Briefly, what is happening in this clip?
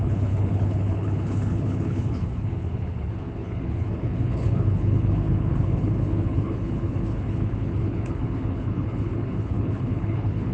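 Route bus heard from inside the cabin while under way: a steady engine drone and road rumble.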